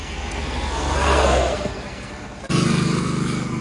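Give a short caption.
Cars passing on an open road.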